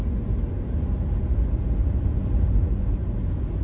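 Steady low rumble of a car driving along the road, heard from inside its cabin.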